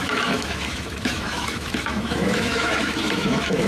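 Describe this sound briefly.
Long metal ladle stirring a thick masala curry in a large aluminium pot, scraping through the bubbling, sizzling gravy with occasional sharp clinks against the pot.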